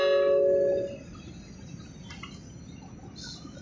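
Airliner cabin chime: a single chime sounds abruptly and rings for about a second as it fades, over faint steady cabin noise.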